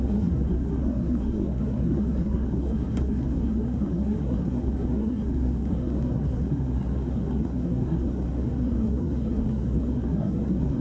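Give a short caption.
Volvo EWR150E wheeled excavator's diesel engine running under work, heard from inside the cab as a steady low drone.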